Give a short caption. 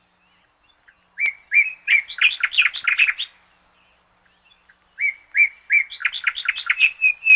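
A songbird singing in phrases of rapid chirps and trills with short pauses between them.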